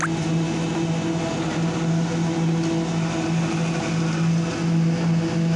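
Slipform concrete paver running steadily: a constant, even machinery hum.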